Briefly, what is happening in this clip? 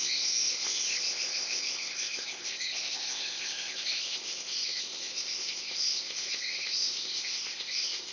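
A steady, high-pitched chorus of insects chirping, with bird chirps mixed in and a couple of brief clicks.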